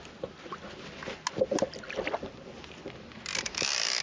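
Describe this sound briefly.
Multiplier fishing reel clicking in quick runs while a hooked catfish is played on a bent rod, between swishes of moving water and clothing.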